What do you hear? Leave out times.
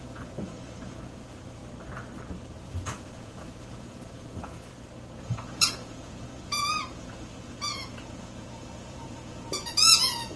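A teething puppy chewing rubber toys. Scattered light knocks and clatter come first.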